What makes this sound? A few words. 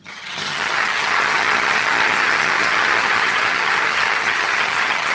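applause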